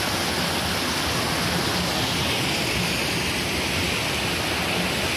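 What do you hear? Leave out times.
Water splashing steadily from small cascades and a spout into a garden pond, a constant, even rush of falling water.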